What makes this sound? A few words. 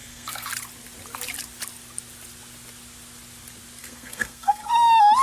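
scream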